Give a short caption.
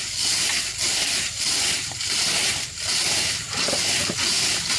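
Bundled-twig broom sweeping a dirt floor.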